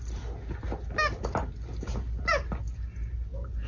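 Squeaker in a plush dog toy squeaking twice as a husky chews it: two short, slightly rising squeaks about a second apart, with a soft click between them.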